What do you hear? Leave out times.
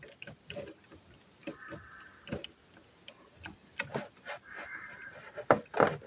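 Screwdriver clicking, tapping and scraping against the plastic and metal chassis of a toy model train as it is taken apart, irregular sharp clicks with a few brief scraping passes.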